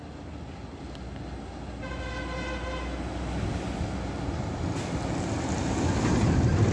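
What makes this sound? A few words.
truck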